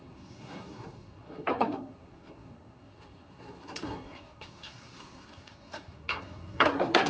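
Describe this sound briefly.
A long steel bar knocking and clanking against the front end of a 1966 Ford F250 as it is used to pry and strike. The knocks come irregularly, in uneven clusters.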